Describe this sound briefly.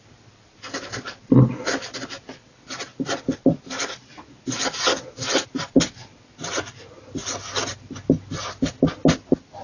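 Marker writing on a sheet of paper: faint, short scratchy strokes.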